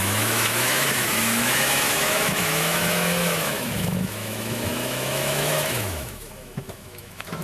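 Suzuki Jimny's engine revving hard under load while its tyres churn through deep mud, the pitch climbing and holding in several surges, over a loud hiss and splatter of spinning tyres throwing mud. The revs fall away about six seconds in, leaving a lower engine note.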